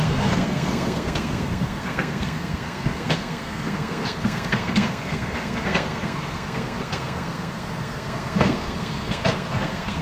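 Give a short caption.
Heavy diesel machinery running with a steady low rumble.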